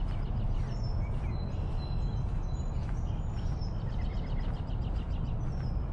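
Outdoor ambience: a steady low rumble with birds chirping in short, thin whistles.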